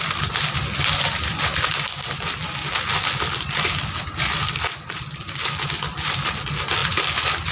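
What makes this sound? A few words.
plastic bag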